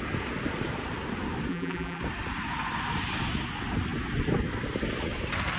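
Wind rushing over the microphone at about 45 to 50 km/h, a steady noise with a heavy low rumble. It turns brighter and hissier about five and a half seconds in.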